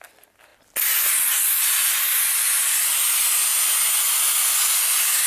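Festo compressed-air vacuum generator, a venturi ejector, hissing. After about a second of near quiet, its loud, steady air hiss comes on and holds; it is very, very loud, about 90 dBA at the source.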